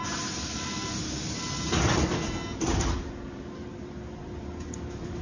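Berlin U-Bahn carriage's sliding doors closing at a station stop: a hiss, then two loud bangs about a second apart, heard from inside the carriage.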